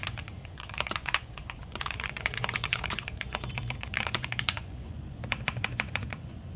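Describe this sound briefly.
Typing on an Akko ACR67 mechanical keyboard with a polycarbonate plate, foam and tempest mods, lubed and filmed JWK switches and doubleshot ABS keycaps, the keystrokes giving heavy popping sounds.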